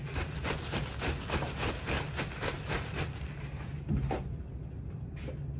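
Large plastic bag rustling and crinkling as it is handled: a quick, irregular run of crinkles that stops about four and a half seconds in.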